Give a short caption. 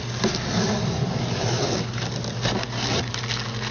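Cardboard box and plastic packaging being handled and unpacked: scraping, crinkling and knocks.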